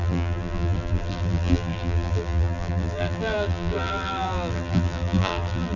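Steady low rumble aboard a wooden fishing boat at sea, with faint voices calling in the middle.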